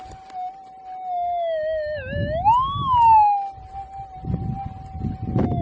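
Gold detector's steady threshold hum, which twice sags and then swells into a louder, higher wailing signal. Under it a steel pick scrapes and thuds into hard, stony ground.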